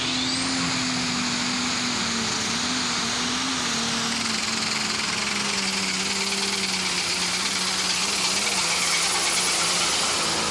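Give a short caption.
International heavy super stock pulling tractor running flat out under load down the track.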